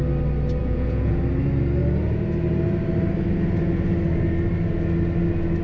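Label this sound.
tractor engine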